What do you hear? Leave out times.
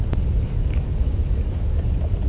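Insects, crickets or the like, droning in one steady high-pitched tone, over a constant low rumble.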